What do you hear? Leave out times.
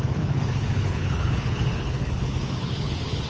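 Street traffic: motorcycle and car engines running in a steady low rumble.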